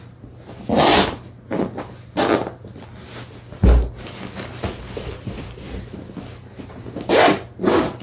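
Zipper on a fabric pillow cover being pulled closed in several short strokes, a pair early on and a quicker run near the end. A single dull thump about three and a half seconds in is the loudest sound.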